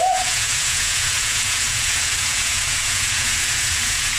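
Boneless chicken thighs sizzling steadily as they fry in a stainless steel pan. A short rising vocal sound from the cook comes right at the start.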